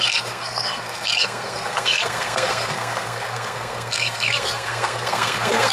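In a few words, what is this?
bird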